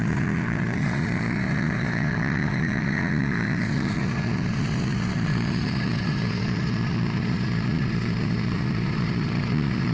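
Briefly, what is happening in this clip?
Helicopter sitting on the pad with its engines and main rotor running at a steady idle: a constant, loud drone that does not change.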